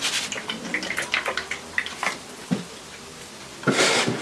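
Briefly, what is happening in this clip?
Handling noise: rustling, rubbing and scraping with scattered clicks.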